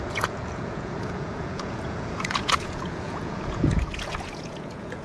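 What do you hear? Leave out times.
Shallow water sloshing and lapping steadily around a wading angler, with scattered sharp clicks and small splashes while a fish is unhooked with pliers in the water.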